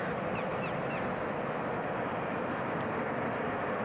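Steady rushing noise of a jet airliner's engines across the airfield, with a bird giving four short, quick calls about half a second in.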